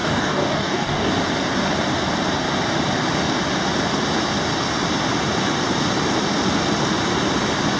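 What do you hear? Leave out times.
Small waterfall cascading over rocks into a pool: a loud, steady rush of falling water.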